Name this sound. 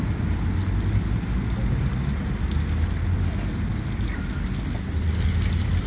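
water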